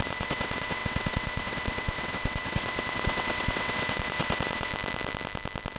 Sound effects > Objects / House appliances
Electromagnetic Field Recording of WiFi Hotspot Alcatel HH71VM
Electromagnetic field recording of a WiFi Hotspot Alcatel HH71VM Electromagnetic Field Capture: Electrovision Telephone Pickup Coil AR71814 Audio Recorder: Zoom H1essential